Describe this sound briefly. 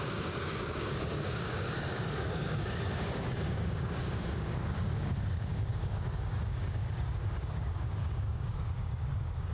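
Boeing 737-800's twin CFM56-7B turbofans at takeoff thrust through the takeoff roll.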